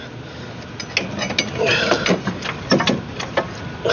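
Metal clinking and rattling as a brake caliper is lifted and hung up out of the way: a quick run of sharp clicks and knocks from about a second in, loudest near the end.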